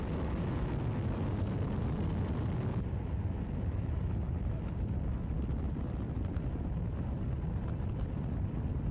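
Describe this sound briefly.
Delta IV Heavy rocket launching: the three RS-68A engines' exhaust makes a loud, continuous rumble, heaviest in the low end, at ignition and liftoff.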